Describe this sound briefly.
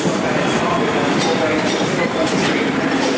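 London Underground sub-surface train running along the platform and slowing, its wheels clicking over rail joints and pointwork under a steady rumble.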